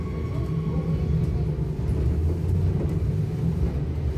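Cabin noise inside a Trolza-5265 Megapolis trolleybus on the move: a steady low rumble of tyres and body, with a faint steady hum from the electric traction equipment and a few light rattles.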